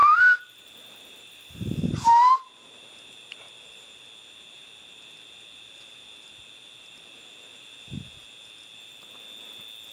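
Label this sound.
whistle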